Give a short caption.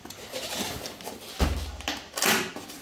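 Cardboard and paperboard packaging being handled: a small retail box opened and moved about inside a cardboard shipping carton.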